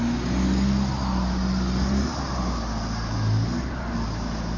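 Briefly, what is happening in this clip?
Nissan Patrol's 4.2-litre TD42 straight-six diesel running steadily under way.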